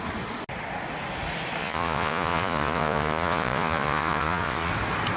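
Road traffic noise from cars on the street, a steady rush that suddenly gets louder about one and a half seconds in.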